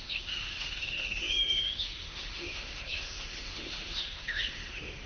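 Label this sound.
songbird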